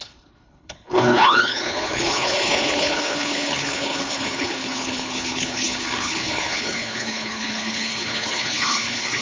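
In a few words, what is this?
power cutter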